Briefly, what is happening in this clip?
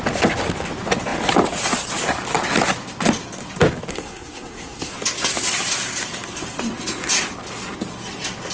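Cardboard product box being packed and closed by hand: scattered clicks, taps and rustling as loose batteries and a meter go into the box and the lid folds shut.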